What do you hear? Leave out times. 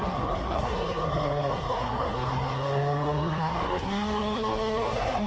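Drift car's engine held high in the rev range, its pitch swinging up and down again and again as the throttle is worked through the slides, with tyres squealing, heard from inside the cabin.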